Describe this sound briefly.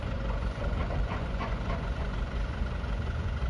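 Diesel engine running steadily with a low, rapidly pulsing clatter.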